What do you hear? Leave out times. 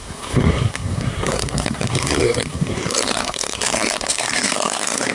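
Fallow buck barking: short, deep calls, repeated several times, typical of a buck in the autumn rut.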